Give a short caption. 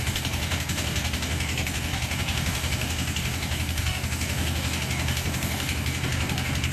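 Vertical band sawmill running as it saws lengthwise through a curved log: a steady low machine hum under the even hiss of the blade cutting the wood.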